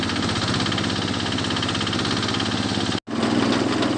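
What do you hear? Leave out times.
Kubota 11.5 hp diesel engine of a walk-behind mini rice combine harvester running steadily as the machine cuts and threshes rice.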